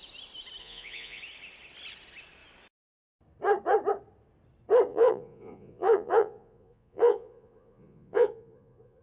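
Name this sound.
dog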